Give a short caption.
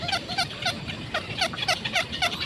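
Black-crowned night heron nestlings chattering at the nest.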